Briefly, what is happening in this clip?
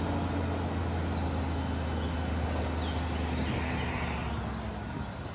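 Eight-wheel tipper lorry's diesel engine running steadily while the tipping body is raised on its hydraulic ram, with birds chirping faintly.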